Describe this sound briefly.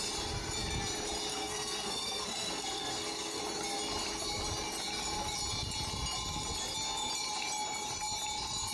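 Jingling of the bells and chains on the decorated harness of a team of dray horses pulling a wagon, steady throughout.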